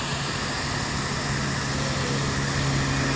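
A motor vehicle engine humming steadily, growing louder toward the end, over a constant rushing noise of water pouring over a lake weir.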